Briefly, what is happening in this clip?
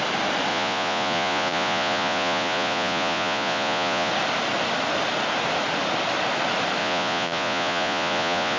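Tower Falls, a tall waterfall, plunging steadily.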